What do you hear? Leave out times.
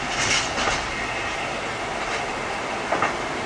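Container wagons of an intermodal freight train rolling past close by, a heavy rumble of wheels on rails.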